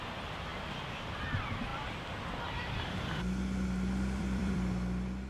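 Open-air ambience with faint distant voices. About halfway through it gives way abruptly to a steady low engine hum, which stops just before the end.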